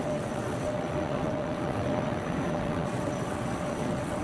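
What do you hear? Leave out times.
Pull-up diaper production machine running on a trial run.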